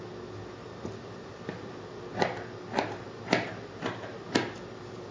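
Scissors cutting thin knit fabric: five short snips about half a second apart in the second half, over a faint steady hum.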